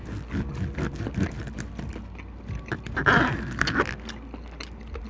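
Close-miked eating sounds of a steak dinner: chewing and mouth noises mixed with small clicks of a steel knife and fork against the plate as the steak is sliced. A louder, noisy mouth or cutting sound comes about three seconds in.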